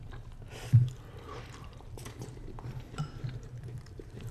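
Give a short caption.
Close-up eating sounds: chewing stir-fried egg noodles, with small clicks of chopsticks against glass bowls.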